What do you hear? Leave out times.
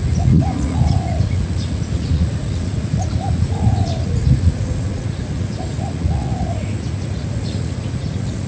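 A dove cooing.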